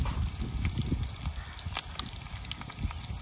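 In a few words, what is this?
cow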